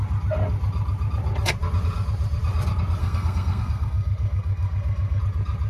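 Utility vehicle's engine running as it drives along, a loud, steady low pulsing heard from the seat. A single sharp knock about one and a half seconds in.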